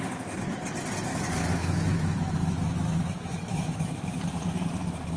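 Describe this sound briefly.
Supercharged V8 of a first-generation Chevrolet Camaro with a hood-mounted blower, running low and lumpy as the car drives slowly past.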